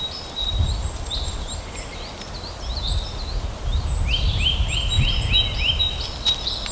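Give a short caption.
Several songbirds singing and calling in a conifer forest, many overlapping short chirps and trills.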